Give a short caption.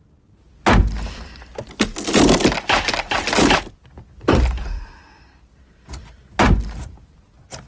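Heavy thuds and cracks against a wooden door.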